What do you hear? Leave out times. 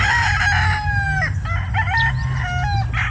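Gamefowl roosters crowing one after another.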